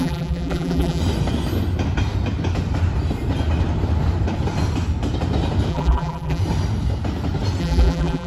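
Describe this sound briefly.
BNSF double-stack container train cars rolling past at steady speed: a continuous heavy rumble of steel wheels on rail with scattered wheel clicks.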